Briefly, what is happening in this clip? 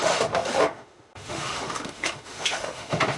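Rough scraping and rattling in three bouts as a fitting is worked and taken down by hand.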